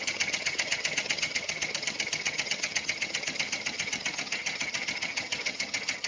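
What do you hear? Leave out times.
Homemade solenoid engine running.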